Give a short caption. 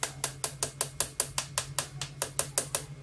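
A hand tapping a mesh flour sieve held over a bowl, sifting flour into batter.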